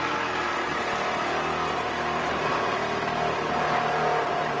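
A compact cordless power tool cutting into the sheet metal of a car's rear quarter panel along the wheel arch. The motor runs loud and steady, then cuts off suddenly at the very end.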